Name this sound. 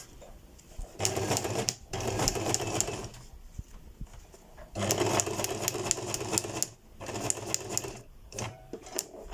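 sewing machine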